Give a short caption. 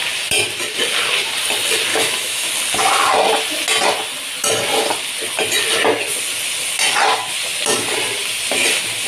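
Cauliflower and egg stir-fry sizzling steadily in a pan.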